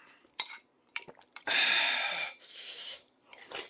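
A metal spoon clinks twice against a glass bowl. Then comes loud slurping of gamjatang (pork-bone soup) broth from the spoon, longest and loudest about halfway through, with shorter slurps after it.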